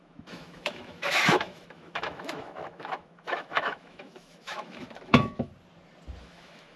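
Hands handling a black plastic cover and a small flat-screen TV: irregular rubbing and scraping with several knocks, the sharpest about five seconds in. A low steady hum runs underneath.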